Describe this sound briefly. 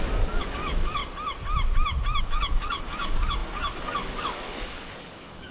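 A bird calling.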